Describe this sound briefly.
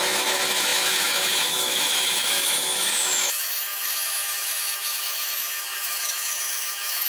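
Band saw running and cutting through a softwood board: the blade's rasping noise in the wood over a steady motor hum.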